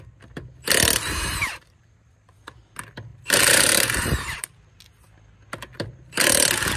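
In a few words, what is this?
impact wrench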